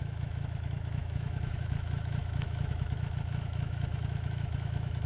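Snowmobile engine idling steadily, a low continuous rumble, cutting off suddenly near the end.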